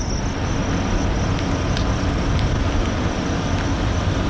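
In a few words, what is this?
pickup truck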